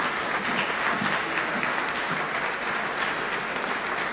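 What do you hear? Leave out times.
Audience applauding.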